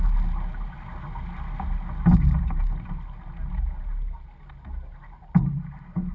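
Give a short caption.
Water sloshing and lapping along an outrigger canoe's hull as it glides with the paddling stopped, with low wind rumble on the microphone.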